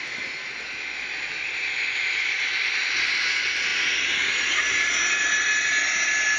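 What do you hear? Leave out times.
ESU LokSound sound decoder in an HO-scale model of an SNCF BB 67300 diesel locomotive, playing a diesel engine sound through its small speaker together with the rolling of a long rake of wagons on the track.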